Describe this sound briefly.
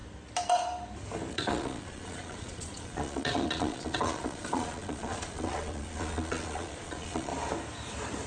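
Loose carrot halwa being stirred in a pan over high flame.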